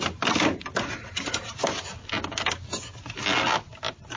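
Rubbing and scraping with a few sharp clicks, about a second apart, as a chrome gauge bezel is pulled off a Victory Vision motorcycle's dashboard, its pins working out of rubber grommets.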